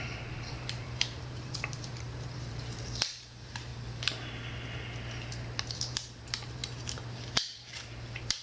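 Clear plastic tape crackling, with scattered small sharp clicks, as it is wrapped and pressed tightly around a small plastic quadcopter camera.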